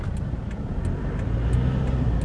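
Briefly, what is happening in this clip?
Car engine and tyre rumble heard from inside the cabin while driving at low speed on a city street, with a faint regular ticking.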